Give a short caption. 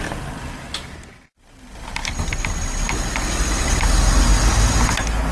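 Handheld camcorder noise.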